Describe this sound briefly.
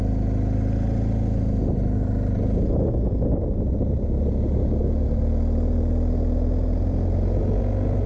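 BMW R1250GS Adventure's boxer-twin engine running under way at low road speed. Its pitch steps up and down as the bike speeds up, changes gear and slows.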